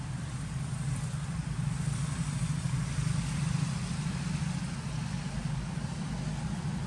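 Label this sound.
vehicle engine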